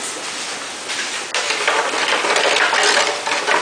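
Light irregular clicks and plastic rattling as a painted plastic body shell is fitted onto a nitro RC car's chassis.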